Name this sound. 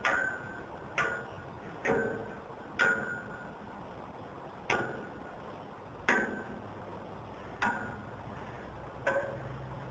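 metal impact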